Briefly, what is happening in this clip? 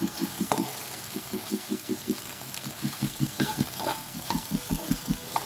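Chopped okra sizzling in hot oil in a pan while a steel spoon stirs it, scraping the pan in quick repeated strokes that come in runs over a steady hiss.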